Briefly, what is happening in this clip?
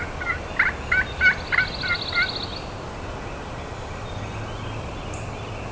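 Turkey yelps played on a pot-and-striker friction call: short runs of evenly spaced clipped notes.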